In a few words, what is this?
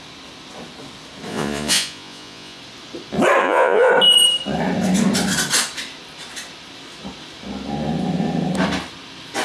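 dog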